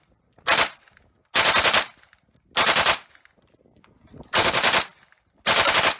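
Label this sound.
rifle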